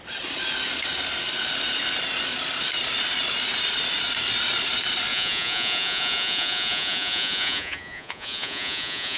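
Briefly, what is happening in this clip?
Lego Technic Extreme Adventure, powered by a Power Functions XL motor, driving on its tracks: a steady whir of the electric motor and the plastic gears, differentials and drive shafts, with a few small clicks.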